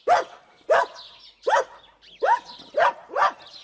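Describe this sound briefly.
A dog barking, about eight barks in a row at an even pace, with faint birdsong behind.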